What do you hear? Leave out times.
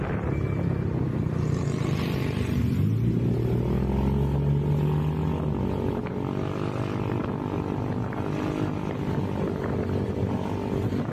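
Motorcycle engine running while riding down the road, with wind noise over the microphone.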